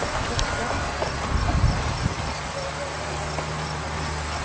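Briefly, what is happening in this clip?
Insects trilling steadily at a high pitch, with scattered faint clicks.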